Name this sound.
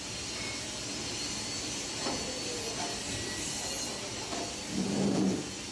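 metal filing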